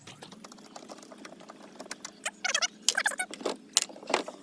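Light clicks and rattles from a securing nut being unscrewed by hand behind a car's tail-lamp cluster, with a few short, wavering squeaky chirps near the middle and a steady low hum underneath.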